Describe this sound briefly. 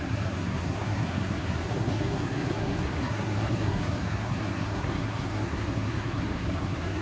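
Steady vehicle engine and tyre noise heard from inside a car's cabin while driving slowly on a gravel road, with a low hum and a fainter, higher engine tone that comes and goes.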